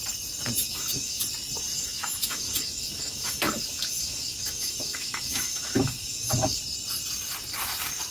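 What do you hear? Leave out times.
Steady night chorus of crickets and other insects, with scattered footsteps and sharp knocks and clatter of things being handled.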